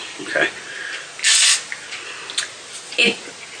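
One short hiss from a fine-mist setting spray bottle, about one and a half seconds in. A shorter, softer noise follows near the end.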